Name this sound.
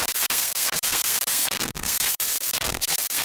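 static noise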